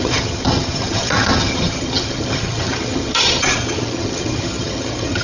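A kitchen knife knocking and scraping against a metal jellyroll pan as it cuts through a baked crescent-roll pizza crust: a few separate knocks, the sharpest about three seconds in.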